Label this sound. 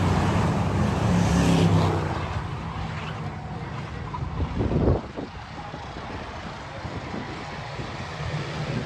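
race cars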